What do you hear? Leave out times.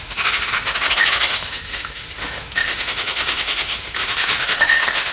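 Sandpaper rubbed by hand over the metal ground contact of a motorcycle blinker mount.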